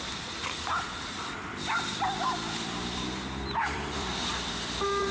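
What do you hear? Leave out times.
Waterbirds calling on the lake: short pitched calls, several of them scattered through, over a steady low background rumble.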